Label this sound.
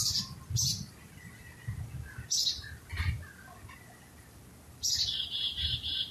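chickadee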